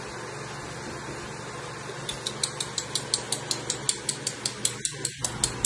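Rapid, even mechanical ticking, about five ticks a second, starting about two seconds in over a steady low hum.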